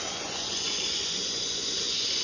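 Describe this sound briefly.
3D-printer filament extrusion line running: a steady machine hum under a strong high hiss.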